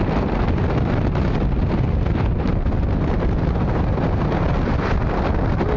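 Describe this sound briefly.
Wind buffeting the camera's microphone: a loud, steady rumbling rush.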